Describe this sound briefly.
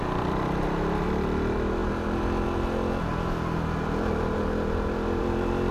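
A KTM RC 390's single-cylinder engine accelerating hard.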